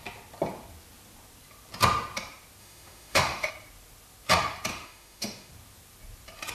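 A hand-pushed carving chisel cutting into a wooden lovespoon. Each cut through the wood fibres makes a sharp click, about four loud ones roughly a second apart with fainter ticks between.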